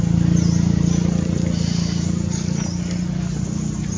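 Outdoor background sound: a steady low hum, with short high chirps now and then.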